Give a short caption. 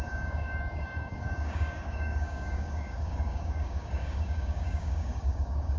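Approaching CSX diesel freight train, a steady low rumble that grows slightly louder as it nears.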